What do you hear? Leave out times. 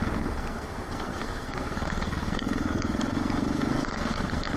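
CCM 644 R30 supermoto's single-cylinder engine running at low revs, swelling in several short bursts of throttle and dropping back between them. Tyres crackle over the stony dirt track.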